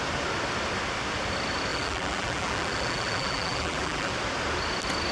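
Steady outdoor ambient hiss, with a faint high whine that comes and goes three times and two light clicks near the end.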